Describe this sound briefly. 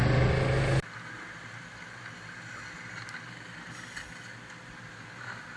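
Kawasaki Z650 parallel-twin motorcycle engine running steadily under the rider as the bike rides off.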